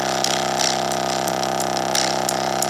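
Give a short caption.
JBL Charge 4 portable Bluetooth speaker playing a bass test track loud, its passive radiator pumping.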